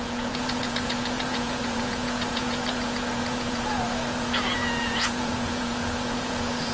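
Galah cockatoo held close to the face making a run of soft quick clicks, about five a second, then a short squeaky call ending in a sharp click about four and a half seconds in.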